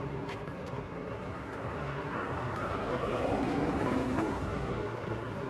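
Road traffic: a steady hum of vehicle engines that swells a little towards the middle, with a few light clicks over it.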